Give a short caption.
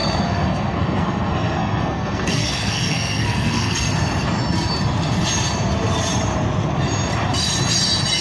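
Freight train of railroad oil tank cars rolling past: a steady rumble of wheels on rail, with high wheel squeal coming and going several times.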